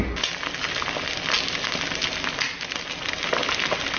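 Eggs frying in coconut oil in a frying pan: a steady sizzle full of small crackling pops, starting about half a second in.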